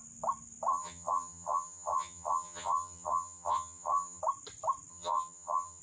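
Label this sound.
waterhen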